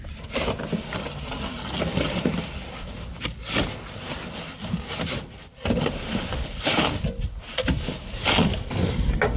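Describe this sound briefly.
Steel shovels scraping along the metal bed of a pickup truck and scooping loose sand and gravel, in a run of irregular scrapes and knocks.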